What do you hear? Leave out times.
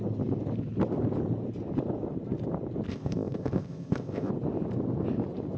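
Small pickup truck's engine running as it drives slowly away up a dirt track, with wind on the microphone. Short crunching ticks of footsteps on the dirt run through it.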